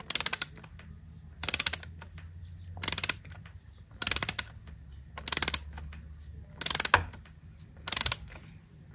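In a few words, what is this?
ratchet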